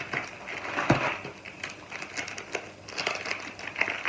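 Clear plastic wrapping crinkling and crackling as a rolled diamond painting canvas is handled and unwrapped. About a second in there is a single dull knock, the roll set down on the wooden table.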